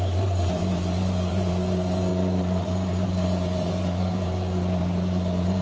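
Angle grinder mounted under a homemade spindle-sander table, switched on at the start and running at steady full speed, spinning a sanding drum with a steady motor hum and whine.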